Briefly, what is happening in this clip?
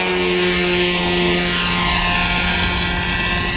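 The O.S. .40 model engine and propeller of a Hobbico Superstar 40 RC trainer plane running at high throttle through takeoff and climb-out: a loud, steady, high-pitched buzz.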